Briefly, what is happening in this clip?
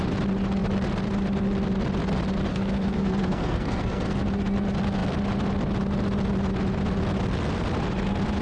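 Can-Am Maverick X3 Turbo RR's turbocharged three-cylinder engine, breathing through an HMF single exhaust, running at a steady cruising pitch while driving along a gravel trail. The drone holds a constant pitch.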